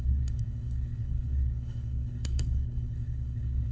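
Computer mouse clicks over a low steady hum: a faint click about half a second in, then two sharp clicks close together about two and a half seconds in.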